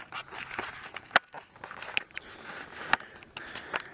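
Footsteps crunching and scraping on dry leaves over dirt ground, with irregular crackling and two sharp clicks, one about a third of the way in and one about three quarters through.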